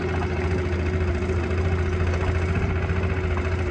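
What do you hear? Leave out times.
Small boat's motor running steadily, a low hum with a constant mid-pitched tone over it.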